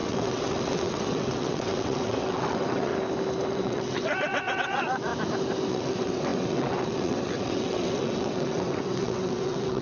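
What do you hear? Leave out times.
Steady drone of a vehicle engine with one unchanging hum.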